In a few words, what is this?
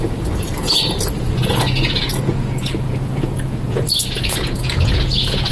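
bird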